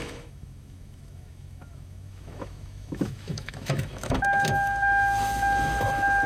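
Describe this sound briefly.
Cars driving past on a road: steady engine and tyre noise with a few low hums.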